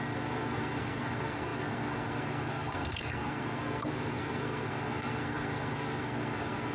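Pitted cherries in syrup being spooned into a glass mason jar: a brief wet squelch about two and a half seconds in, then a sharp click and a few light ticks, over a steady low hum.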